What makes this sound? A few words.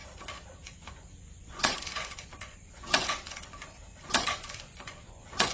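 motorcycle kick-start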